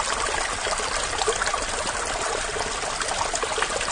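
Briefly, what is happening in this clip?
Shallow stream flowing over rocks: a steady, unbroken rush and trickle of water.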